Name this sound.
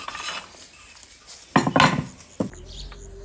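pickaxe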